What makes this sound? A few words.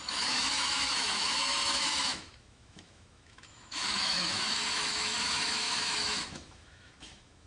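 drill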